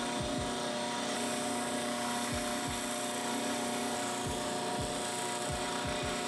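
Baldor bench grinder running steadily with a rubber expanding sanding drum and sandpaper belt, giving a steady motor hum and whine. A steel bolt head is held against the spinning sandpaper to smooth off its casting marks.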